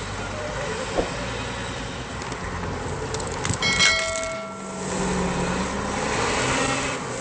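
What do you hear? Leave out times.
Diesel engine of a wheel loader running steadily under load while its hydraulic stump-pulling grapple grips, splits and tears a tree stump out of the ground.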